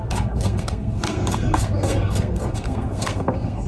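A deck of round oracle cards being shuffled by hand: many soft, irregular clicks and flicks of card against card.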